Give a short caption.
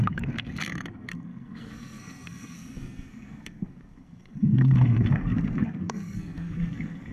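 Scuba diver breathing through a regulator underwater.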